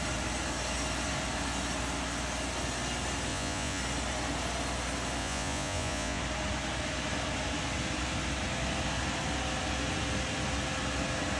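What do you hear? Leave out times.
Sawmill machinery running steadily: an even mechanical noise with a faint constant whine, its texture shifting slightly a few times.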